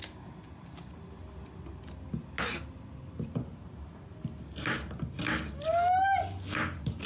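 Kitchen knife chopping an onion on a wooden cutting board: a few light taps, one sharp knock, then a run of sharp knocks of the blade on the board in the second half.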